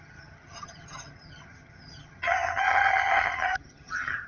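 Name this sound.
rooster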